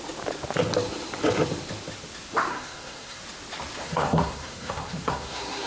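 A few soft clicks and knocks of a spoon scraping filling from a mixing beaker and of stuffed mushroom caps being set down in a ceramic baking dish, the loudest knock about four seconds in.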